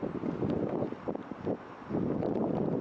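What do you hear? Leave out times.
Wind buffeting the microphone.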